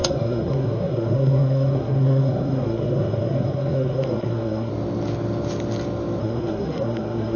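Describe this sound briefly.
A steady low mechanical hum made of several steady tones, like an engine or machine running without change.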